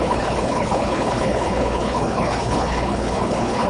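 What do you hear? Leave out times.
Aquarium equipment running: a steady low hum with a thin high whine over an even wash of noise, with no strokes or breaks.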